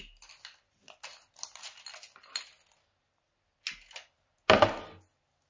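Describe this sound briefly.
Felt-tip markers and craft materials being handled on a tabletop: scattered light clicks, rustles and scrapes.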